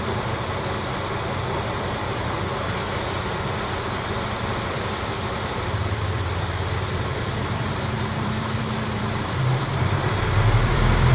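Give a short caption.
Diesel engines of an erixx diesel multiple unit running, first at a steady hum.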